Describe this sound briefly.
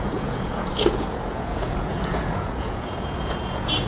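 Eating pani puri: chewing.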